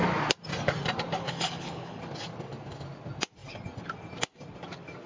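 Sledgehammer blows on a handled cutting chisel set on a steel circular saw blade over an anvil: sharp metallic strikes at uneven intervals, the first the loudest, with lighter metal clinks and rattling between.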